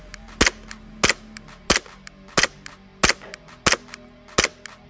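Umarex Glock 17 Gen 5 gas blowback airsoft pistol firing on green gas: about nine sharp shots in a steady semi-automatic string, roughly one every two-thirds of a second, with fainter clicks between them.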